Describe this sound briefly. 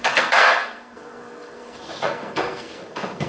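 Handling noises around a metal step ladder and a small plastic camera: a few knocks and scrapes.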